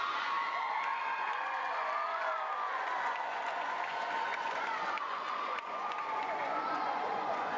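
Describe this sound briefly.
Many young girls' voices shouting and cheering together, high and overlapping, with rising and falling squeals.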